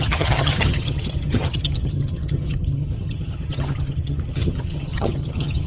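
Water splashing and sloshing in short irregular bursts over a steady low rumble of wind on the microphone.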